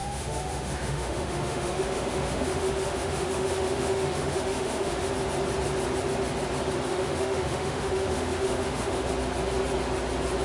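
Fingers rubbing a freshly applied vinyl decal onto a Can-Am Ryker's side panel, a continuous rubbing that presses the adhesive down. A steady hum runs underneath.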